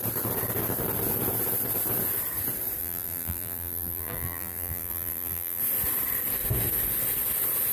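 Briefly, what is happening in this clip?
Ground fountain firework burning: a steady spraying hiss with many small crackles and pops.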